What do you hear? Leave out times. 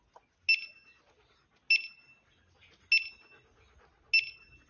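Metal detector beeping.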